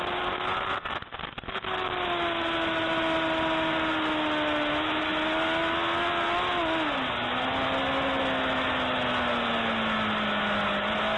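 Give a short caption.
Racing superbike engine heard onboard at race speed, its pitch climbing and falling with the throttle through corners.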